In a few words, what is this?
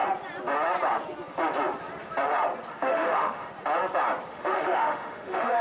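voice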